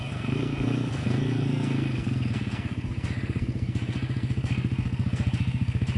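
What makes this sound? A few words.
ATV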